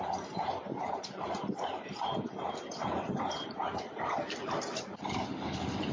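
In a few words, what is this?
truck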